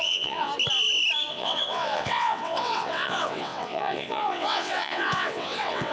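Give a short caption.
Many girls' voices calling and chattering at once during a ball game, with several short thuds of a ball bouncing and being caught.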